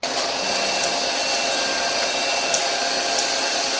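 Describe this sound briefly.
Doosan CNC lathe running with its spindle turning.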